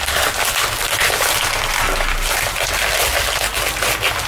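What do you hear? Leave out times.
Plastic mailer envelope crinkling as it is handled and opened: a run of irregular crackles.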